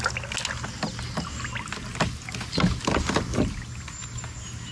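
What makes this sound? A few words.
wind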